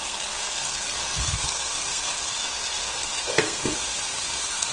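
Chopped sponge gourd cooking in hot oil in an aluminium pot, a steady sizzle with a light tap or two near the end.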